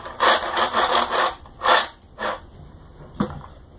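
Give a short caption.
3D printer's Y-axis bed carriage slid back and forth along its steel smooth rods on linear ball bearings, a rasping rub in a series of short strokes.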